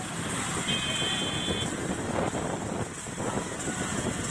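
Road traffic running, with a vehicle horn sounding once for about a second, about half a second in.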